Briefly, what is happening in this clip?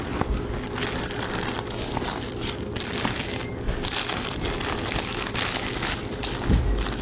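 Close handling noise: hands rubbing, tapping and clicking a fisheye lens adapter, its cloth pouch and cardboard box, with a few sharper knocks, over a steady low hum.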